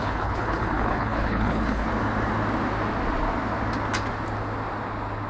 Sound effects > Vehicles
Traffic outside of window
An old recording of traffic/ambience outside my bedroom window. I don't live there anymore, thankfully. The street was always quite noisy. Recorded with a Zoom H1.
car, cars, city, noise, road, street, traffic